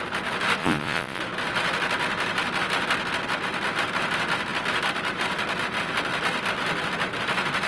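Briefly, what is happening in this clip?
Steady running noise heard from inside an Ikarus 280 articulated diesel bus crawling in traffic: a loud, even rattling hiss over a low engine hum.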